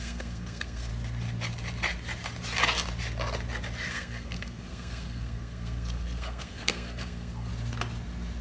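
Yarn being wound by hand around a cardboard strip: soft rustling and scraping with small clicks, loudest about two seconds in, over a steady low hum.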